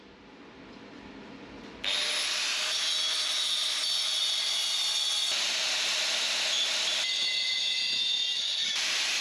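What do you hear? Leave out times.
Angle grinder with a cutting disc slicing through aluminium square tube.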